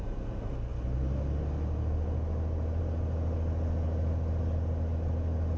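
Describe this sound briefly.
Cirrus SR22's six-cylinder Continental IO-550 engine and propeller heard from inside the cockpit, running steadily.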